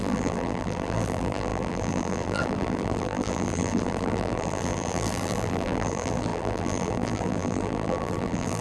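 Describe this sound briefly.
Running noise heard at the gangway between two cars of a moving diesel railcar: continuous wheel-on-rail noise with scattered sharp knocks and a thin, high wheel squeal that comes and goes.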